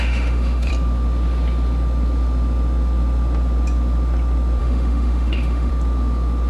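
Steady low electrical hum with a thin constant whine above it, and a few faint soft ticks. The oil being poured onto the shrimp makes no clear sound of its own.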